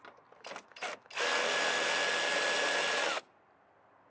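Kobalt 24-volt cordless ratchet running for about two seconds, spinning out a 10 mm grille bolt, with a steady whine that dips as the motor stops. A few light clicks come just before, as the socket is set on the bolt.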